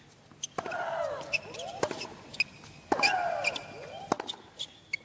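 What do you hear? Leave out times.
Tennis rally on a hard court.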